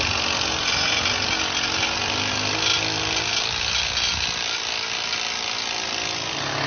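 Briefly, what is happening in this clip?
Cordless rotary hammer drilling into a brick wall, running steadily with a rattling hammer action.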